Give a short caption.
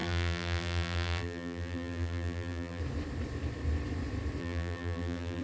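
Potato and onion pakoras deep-frying in hot oil in a wok, a steady sizzling hiss.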